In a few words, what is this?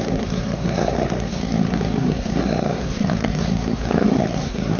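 cat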